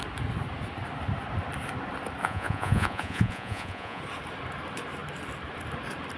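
A plastic-wrapped parcel being handled and opened: short crinkles and knocks of the plastic wrapping, bunched in the first half, over a steady background hum.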